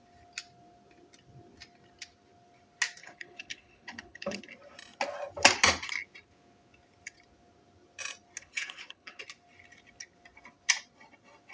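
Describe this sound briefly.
Small clicks, taps and rattles of plastic and metal toy-train parts being handled and pulled apart by hand, with small pieces set down on a tabletop.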